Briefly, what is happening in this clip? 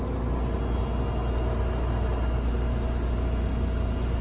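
Steady machinery hum inside a Kintetsu 7020 series electric train car.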